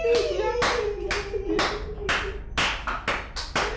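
Hands clapping about twice a second, the claps coming quicker near the end, with a voice holding a wavering sung note over the first half.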